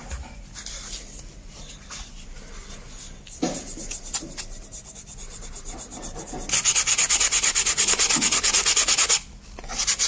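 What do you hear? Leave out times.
Hand rubbing down of a wooden clock bracket with an abrasive, heard as spells of fast back-and-forth scratchy strokes.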